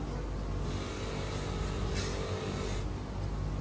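Machinery running with a steady low hum and noise, with a short sharp hiss about two seconds in.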